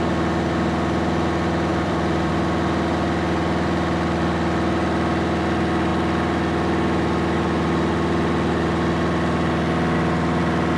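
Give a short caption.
Single-engine light airplane's engine and propeller droning steadily in cruise, heard from inside the cabin.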